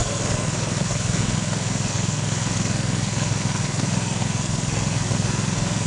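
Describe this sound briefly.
Harbor Freight Predator 212cc single-cylinder four-stroke engine running steadily, driving the military air compressor's pump.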